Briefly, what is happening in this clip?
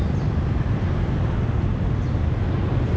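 Steady street traffic noise from passing motor vehicles, heaviest in the low range.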